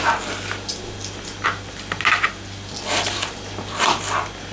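Kitchen knife cutting a radish into cubes on a plastic cutting board: about half a dozen sharp, irregularly spaced knocks as the blade goes through and hits the board.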